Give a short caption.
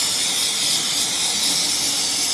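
A can of Ultra Duster compressed-air duster spraying through its straw into a cup of water.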